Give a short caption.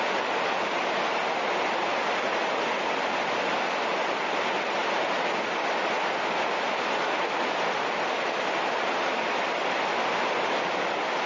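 Heavy rain falling, a steady hiss.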